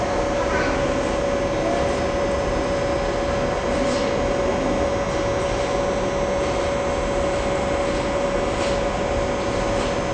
osloer str. - zwischenetage U8/U9
17.03.2009 18:45 u-bahnstation osloer str., linie u8 und u9, treppenbereich zwischen den bahnsteigen / subway station osloer str., platform between the lines u8 and u9